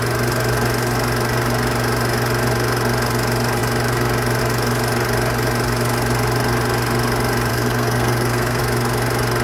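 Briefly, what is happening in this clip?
Film projector running: a steady, unchanging mechanical hum and whir.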